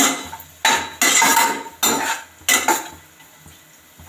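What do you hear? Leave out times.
Metal slotted spatula scraping and knocking against a non-stick kadai as nuts and raisins are stirred in ghee. The strokes come in quick runs.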